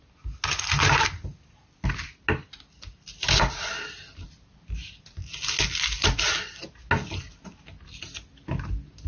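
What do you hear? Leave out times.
Chef's knife slicing lengthwise through a Korean leek (daepa) on a wooden cutting board.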